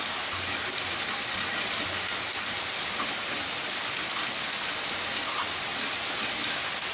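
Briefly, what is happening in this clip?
Steady rain falling, a dense patter of many small drop clicks.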